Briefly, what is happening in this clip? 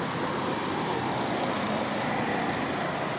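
Twin turbofan engines of a Cessna Citation business jet climbing away after takeoff: a steady, even jet rush.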